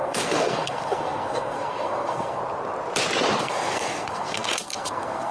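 Two shots from a Yildiz Pro 12-bore over-and-under shotgun at clays, about three seconds apart, each trailing a short echo. Then several lighter metallic clicks near the end as the gun is broken open.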